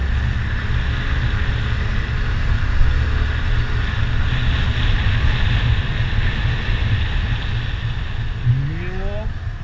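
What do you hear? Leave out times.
Wind buffeting the microphone over a motorbike engine while riding: a steady low rumble.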